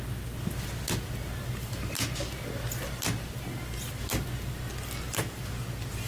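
Sharp taps, evenly spaced about once a second, over a faint low hum: trading cards being laid down one at a time on a table.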